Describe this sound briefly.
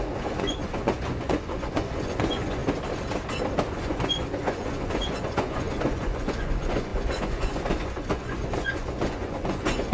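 Steam-hauled passenger train rolling along: a steady rumble of wheels on the rails, with frequent clicks and clanks from the cars and a few faint, brief squeaks.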